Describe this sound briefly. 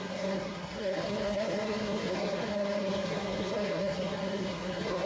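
Monroe Reservoir's lake drain at the dam outlet, giving a steady drone: a low hum and a higher warbling tone that waver slowly over a wash of rushing noise.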